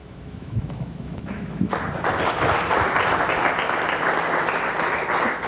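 Audience applauding, starting about one and a half seconds in and holding steady as a dense patter of many hands clapping.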